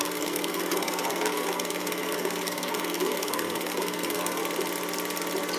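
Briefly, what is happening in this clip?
Home-movie film projector running: a steady motor hum with a fast, even mechanical chatter from the film mechanism.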